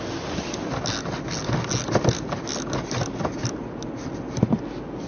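Ratchet with an 8 mm socket loosening a side bolt of the center console: irregular clicking and scraping for a few seconds, with sharper knocks in the middle and a double knock near the end.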